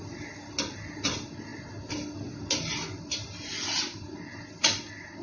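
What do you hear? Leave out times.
Gulab jamun balls sizzling as they fry in hot ghee in a metal kadai.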